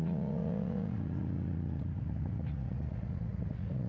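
Yamaha motorcycle engine in first gear, heard from the saddle: the revs climb for about a second, then fall as the throttle is closed, and the engine runs on at lower revs, steadying near the end.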